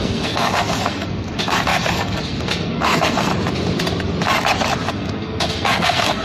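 Battery-powered rebar tying tool cycling at crossings of a rebar mesh: about five short whirring, clicking tie cycles, roughly one every second and a half.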